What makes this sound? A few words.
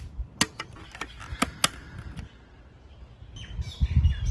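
plastic parts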